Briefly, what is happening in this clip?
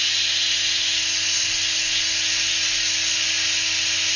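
Sandblaster blast gun hissing steadily as abrasive is blasted onto small steel jack parts inside a blast cabinet, over a steady low hum.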